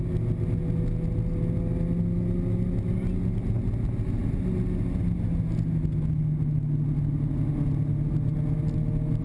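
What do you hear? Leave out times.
Lotus Elise SC's supercharged four-cylinder engine heard from inside the cabin, pulling hard on track.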